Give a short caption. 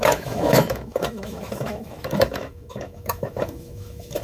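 Old metal and tin objects being handled on a table: irregular clinks, clicks and knocks as they are picked up, turned over and set down.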